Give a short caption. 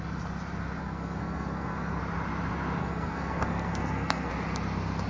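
Steady vehicle engine and road noise with a low hum.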